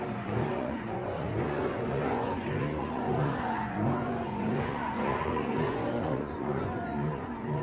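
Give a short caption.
A car engine revving hard and repeatedly, with tyre screech, as the car spins donuts, under the voices of a crowd.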